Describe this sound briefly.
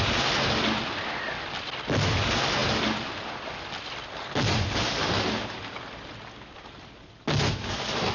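A hammer striking a hand-held steel rock drill, a handful of evenly spaced metallic knocks.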